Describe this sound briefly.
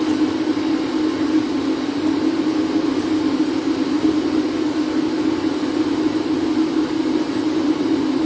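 Kitchen range hood extractor fan running with a steady, even whir that does not change.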